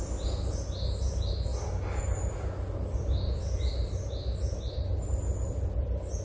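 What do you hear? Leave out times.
Small birds chirping: many short, high notes repeated in quick, uneven runs, over a steady low background rumble.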